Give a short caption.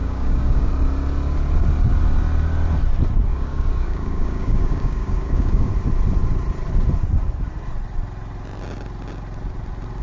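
A Honda CBF125R's 125cc single-cylinder engine idles steadily.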